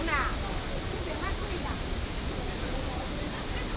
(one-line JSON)
{"title": "十分風景特定區, Pingxi District, New Taipei City - Walking in the Falls Scenic Area", "date": "2016-12-04 11:53:00", "description": "Walking in the Falls Scenic Area", "latitude": "25.05", "longitude": "121.79", "altitude": "185", "timezone": "GMT+1"}